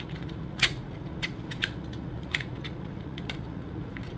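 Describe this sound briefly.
Sharp plastic clicks at irregular intervals as the flex-cable connectors on a plasma TV's upper buffer board are pressed and snapped into place by hand.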